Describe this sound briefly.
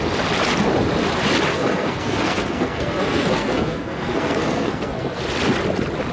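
Wind buffeting the microphone over sloshing water.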